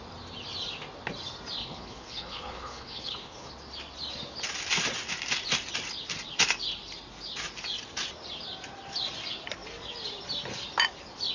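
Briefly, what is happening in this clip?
Small birds chirping over and over, with scattered sharp clinks and taps of a wire grill basket against a metal tray as fish fillets are laid into it.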